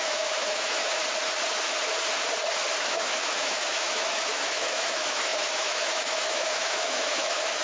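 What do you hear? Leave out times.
Swimming pool ambience: an even rush of water and swimmers' splashing blended into a steady hiss, with a steady hum underneath.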